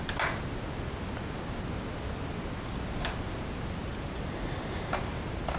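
A few faint computer mouse clicks over quiet room tone: one a little under half a second in, the loudest, and weaker ones around the middle and near the end.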